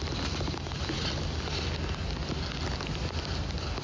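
Steady wind rumbling on the microphone, with rain falling.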